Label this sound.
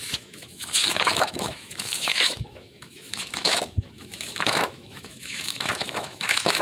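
paper pages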